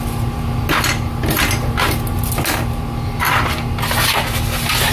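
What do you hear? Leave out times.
Toothbrush packaging being handled: a plastic wrapper crinkling and tearing, with scattered clicks and taps.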